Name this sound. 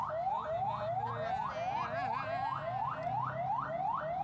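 siren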